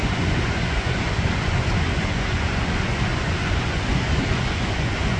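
Steady rushing roar of Victoria Falls, the Zambezi plunging down the basalt cliff into the gorge, heaviest in the low rumble.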